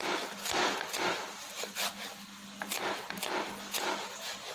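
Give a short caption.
A kitchen knife shredding cabbage on a plastic chopping board.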